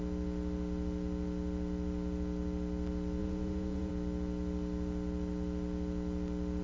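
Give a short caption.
Steady electrical mains hum, an unchanging buzz of several fixed tones, with nothing else heard.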